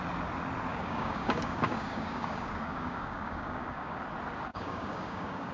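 Street traffic noise: a car driving along the road, a steady rush of tyres and engine. Two sharp clicks come about one and a half seconds in, and the sound drops out for an instant about four and a half seconds in.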